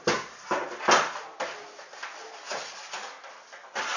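Cardboard box and polystyrene foam packaging being handled, rustling and scraping in several short bursts, the loudest about a second in and another near the end.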